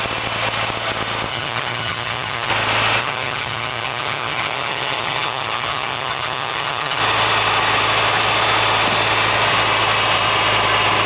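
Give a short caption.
International Harvester 460 tractor's six-cylinder gasoline engine idling steadily.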